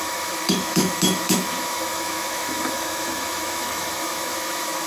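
Hand hammer striking the red-hot rivet at the pivot of forged knife tongs on the anvil: four quick blows, about a quarter second apart, starting about a second in, peening the rivet closed. A steady hum runs underneath.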